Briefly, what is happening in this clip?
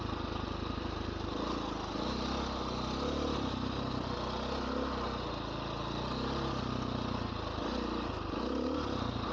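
Dirt bike engine running at trail speed, its revs rising and falling again and again with the throttle.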